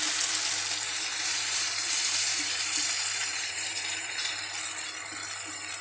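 Onions, peppers and sauce sizzling in a hot pan as cornflour slurry is poured in and stirred with a plastic spatula. The sizzle eases off over the last couple of seconds.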